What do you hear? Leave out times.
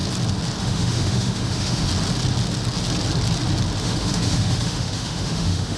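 Torrential rain falling in a steady hiss over a constant low rumble.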